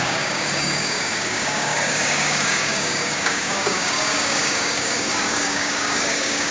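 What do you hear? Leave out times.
Motor vehicle traffic.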